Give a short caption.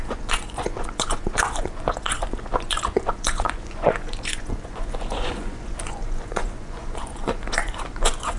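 Close-up biting and chewing of a Krispy Kreme doughnut with a crunchy cookie-crumb topping: a dense, irregular run of small crunches and mouth clicks.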